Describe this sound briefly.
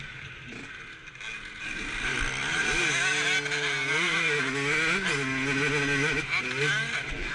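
Motocross bike engine running under the rider, revving up and dropping back again and again through the laps.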